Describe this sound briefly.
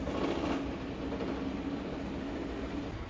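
Inverted roller coaster train running on its steel track.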